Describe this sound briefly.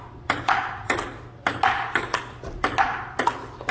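Table tennis rally.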